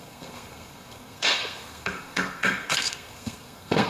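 A run of sharp metal clinks and knocks, about eight or nine, starting about a second in and loudest near the end: hand tools and engine parts being picked up and set down on a workbench.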